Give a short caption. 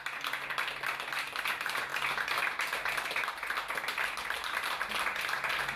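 An audience applauding.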